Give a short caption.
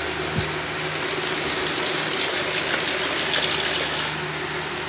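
Vermicelli (sevaiyan) press running as wheat dough is forced out through its die in strands.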